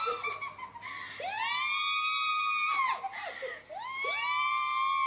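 Shrill human screaming: a few short shrieks, then two long high-pitched screams of about a second and a half each, the first starting near one and a half seconds in and the second near four and a half.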